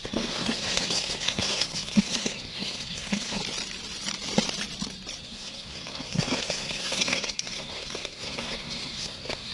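Dry leaf litter rustling and crackling as hands push through it and dig mushrooms out of the forest floor, with many small irregular crackles and clicks. A steady high hiss sits behind.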